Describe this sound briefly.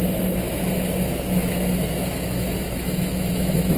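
Small boat's motor running steadily under way, with a low rumble and the rush of water and wind.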